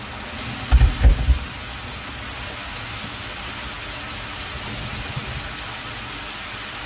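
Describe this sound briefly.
Minced beef, onion and red pepper sizzling steadily in a frying pan.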